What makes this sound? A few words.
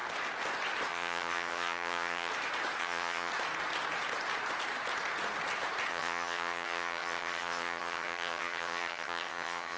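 applause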